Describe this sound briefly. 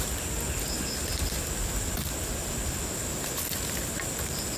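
Steady high-pitched chorus of night insects, with scattered short clicks and snaps from the dry firewood.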